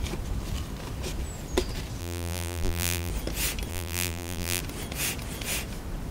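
Stand-up hand pump inflating an inflatable paddleboard: a quick run of short airy hisses, about two a second, from about two and a half seconds in to six and a half, one per stroke of the pump.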